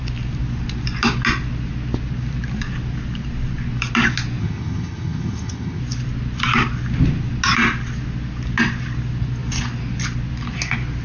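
Irregular sharp clicks and knocks of kitchen utensils and containers being handled while food is prepared. The loudest come about one, four, six and a half, seven and a half and eight and a half seconds in, over a faint steady hum.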